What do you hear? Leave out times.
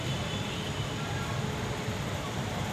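Steady city traffic din with an elevated LRT train running along the line, and people talking nearby.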